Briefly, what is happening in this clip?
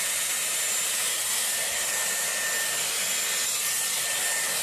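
Dyson Airwrap with its round brush attachment running on high speed: a steady rush of air with a faint high whine, and bristles rasping through the hair now and then.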